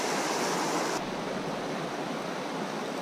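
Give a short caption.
Steady rush of flowing river water, with no distinct events.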